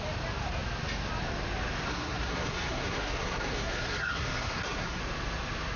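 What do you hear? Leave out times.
Street ambience: a steady low rumble of road traffic with faint voices in the background and a couple of sharp clicks.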